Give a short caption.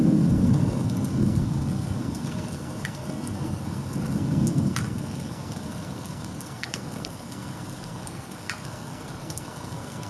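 Thunder rumbling in long rolls over steady rain, with scattered sharp ticks of drops. The rumble swells several times.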